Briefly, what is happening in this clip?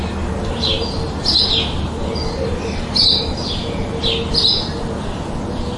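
A bird chirping.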